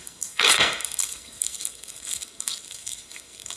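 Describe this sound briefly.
Sticky slime crackling and popping as it is peeled off a plastic tray.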